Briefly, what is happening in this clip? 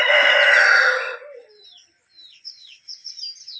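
Free-range chickens.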